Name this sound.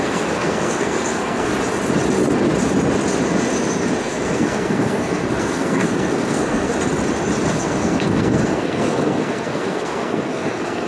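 freight train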